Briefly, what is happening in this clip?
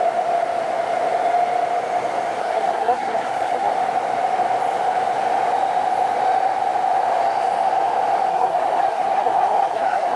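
Taipei Metro C381 train heard from inside the car while it runs through the tunnel. There is a steady loud rumble and hiss.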